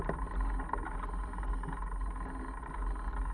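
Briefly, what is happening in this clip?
Mongoose Argus fat bike rolling along a gravel road: a loud, steady rumble of wind on the microphone and tyre noise.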